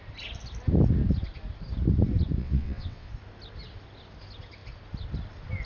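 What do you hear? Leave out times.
Common blackbird singing.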